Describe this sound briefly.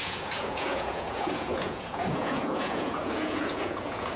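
Dobermans eating dry kibble from stainless steel bowls: irregular crunching and clinks of food against metal.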